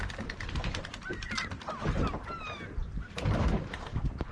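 Seabirds calling, several short honking calls about one and a half to three seconds in, over low wind and water noise, with a low thud about three and a half seconds in.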